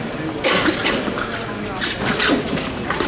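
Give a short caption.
Fencers' shoes tapping and stamping on the piste during footwork.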